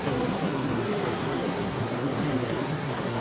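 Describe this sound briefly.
Wind buffeting the microphone over the steady rush of waves and boat wakes, with a low, steady hum of yacht engines underneath.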